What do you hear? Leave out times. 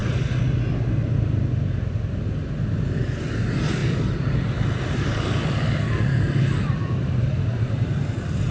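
Motorcycle running at road speed, heard from the rider's seat, with other motorbikes passing on the street.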